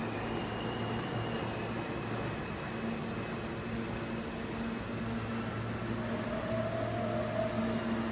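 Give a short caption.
R160A-1 subway train running steadily, with a continuous rumble of wheels on rail, a low hum and a faint thin whine.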